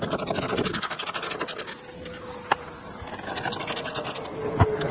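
A ratcheting Torx driver ticking rapidly and evenly as it backs out two T25 screws under a dashboard. There is a short pause partway through, then a single click, a second run of ticking and a soft knock near the end.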